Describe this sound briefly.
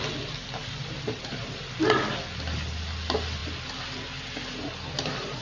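Shredded kohlrabi and pork sizzling steadily as they are stir-fried in a nonstick wok. Wooden chopsticks toss the strips, with occasional sharp clicks against the pan.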